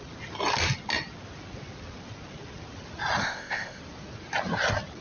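Packaged fishing-line spools handled and set down on a cloth: a sharp click at the start and two short plastic knocks about a second in, then soft rustling of the packaging near the end.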